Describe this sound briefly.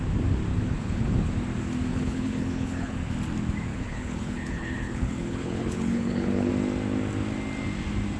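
Road traffic going by, over a steady low rumble.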